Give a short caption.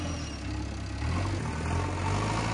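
JCB 3DX backhoe loader's diesel engine running while the backhoe arm works.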